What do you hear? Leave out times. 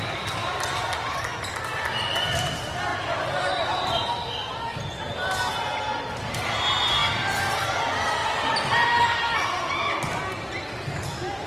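Volleyball game in an echoing gymnasium.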